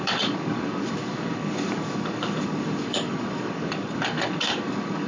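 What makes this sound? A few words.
Allen wrench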